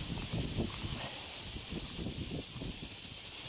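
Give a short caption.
Steady high-pitched insect chorus throughout.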